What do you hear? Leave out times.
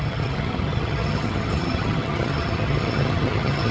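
E656 'Caimano' electric locomotive pulling away with its train, the traction motors whining in a pitch that slowly rises as it picks up speed and grows louder.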